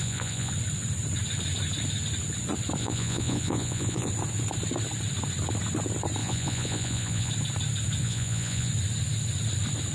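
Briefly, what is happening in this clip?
Steady high insect drone over faint outdoor hiss.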